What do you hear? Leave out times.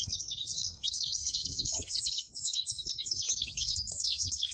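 A flock of saffron finches chirping, many high calls overlapping in a dense, unbroken chatter.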